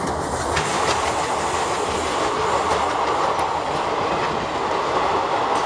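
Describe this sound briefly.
Express passenger train hauled by twin ALCo WDM diesel locomotives passing at speed.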